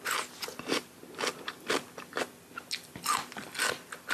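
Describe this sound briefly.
A person biting and chewing crisp food, with many sharp crunches at an irregular pace.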